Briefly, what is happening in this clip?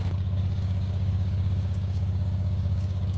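An engine idling steadily: a low, even running sound with a fast, regular pulse.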